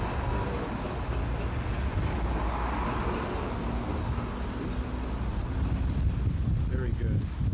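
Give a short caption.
Steady low rumble of outdoor background noise on the camera's microphone, with wind and distant traffic mixed in and no distinct events.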